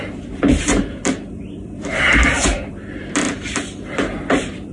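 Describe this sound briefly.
A man's forceful hissing exhalations, about three in all, with scattered thumps and scuffs of booted feet on a hard floor as he steps through martial-arts moves.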